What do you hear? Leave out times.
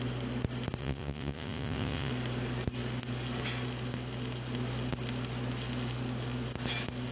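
Stick (SMAW) welding arc crackling and sizzling steadily as the electrode burns, with a steady low hum underneath.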